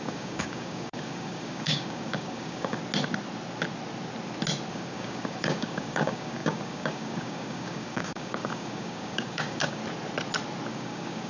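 A plastic fidget cube clicking as its switch and buttons are worked by fingers: sharp, irregular clicks, roughly a second apart, bunched closer together near the end.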